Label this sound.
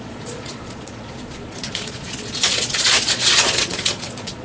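card pack wrapper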